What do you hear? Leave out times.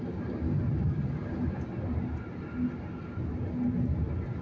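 Steady low rumble of tyre and road noise heard inside a car cruising at highway speed on concrete pavement, with a faint steady whine above it.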